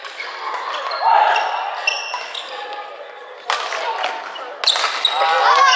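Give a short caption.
Badminton play on a wooden sports-hall court.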